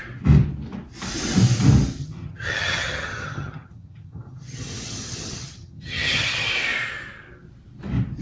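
A woman breathing hard and audibly through a set of Pilates roll-ups: several strong, hissing breaths in and out, timed to the rolling movement, with a few low thumps of body movement on the mat about half a second in, around one and a half seconds in and near the end.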